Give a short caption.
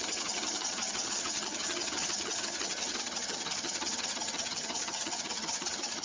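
Wire whisk beating fast against a stainless steel mixing bowl, a steady rapid clatter, while sunflower oil is poured in to emulsify the egg-yolk and mustard base into mayonnaise.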